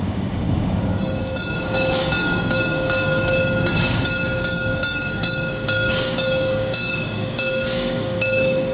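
Narrow-gauge Rasender Roland train running, with a low rumble throughout. From about a second in, a sustained high tone comes in, broken now and then, along with repeated short hissing puffs.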